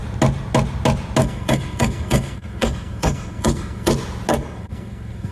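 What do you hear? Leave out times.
Hammer driving nails into a wooden stair stringer.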